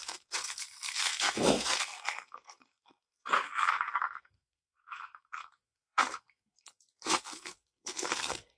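Small clear plastic Lego parts bag crinkling and tearing as it is opened and handled. The rustling comes in bursts: a long one over the first two seconds or so, then several shorter ones.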